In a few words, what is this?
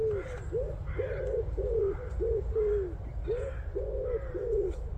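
fishing pole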